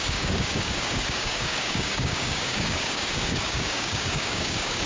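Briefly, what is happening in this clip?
Heavy downpour: the steady, dense hiss of rain pouring down and splashing on the ground.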